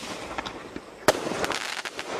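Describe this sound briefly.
Golden Tiger Hot 5 Dum Dum 5-shot roman candles firing shot after shot.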